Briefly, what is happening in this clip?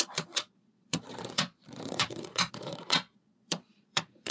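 Small magnetic balls clicking sharply together as they are snapped into place, in irregular runs of clicks.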